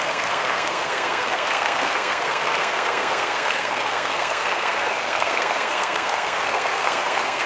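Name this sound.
river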